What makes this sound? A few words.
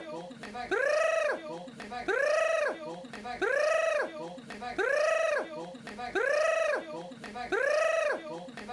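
vocal cry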